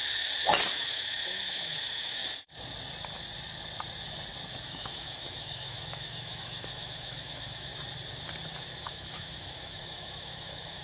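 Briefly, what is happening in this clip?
Steady, high-pitched chorus of insects.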